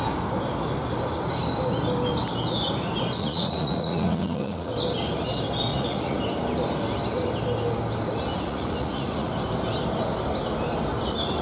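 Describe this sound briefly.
Outdoor ambience with wild birds calling and singing: faint low calls in the first part.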